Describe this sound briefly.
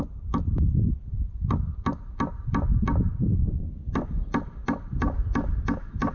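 Small hatchet chopping wood.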